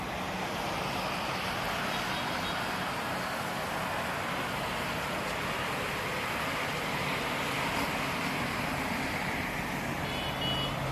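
Steady road traffic on a multi-lane highway below: motorbikes, cars and trucks passing, a continuous traffic noise with a low engine hum.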